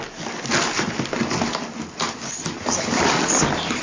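Corrugated cardboard shipping box being torn open by hand: irregular ripping and scraping of cardboard.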